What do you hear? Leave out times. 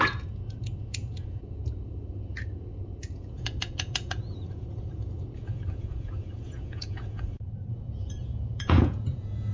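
Hard plastic noodle-bowl lid and packaging being handled.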